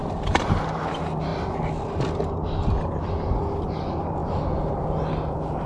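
Mountain bike going down on a rocky trail: a sharp knock about half a second in, then scattered knocks and rattles as the bike comes to rest upside down. A steady low hum runs underneath.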